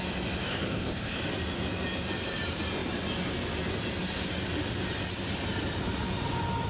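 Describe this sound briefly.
Loaded covered hopper cars of a freight train rolling past close by: steady wheel-on-rail rumble with clicking over the rail and a faint high squeal from the wheels.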